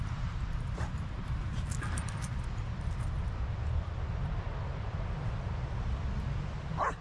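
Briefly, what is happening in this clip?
Shar Pei dog giving a few short, sharp barks.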